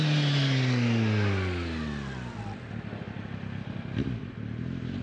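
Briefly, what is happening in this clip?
2006 Kawasaki Z750's inline-four with an aftermarket slip-on exhaust passing by at speed, its engine note falling steadily in pitch as it goes past and dies away.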